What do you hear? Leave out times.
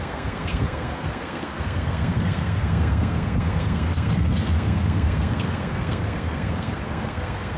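Heavy driving rain falling steadily, with scattered sharp ticks of drops striking a nearby surface.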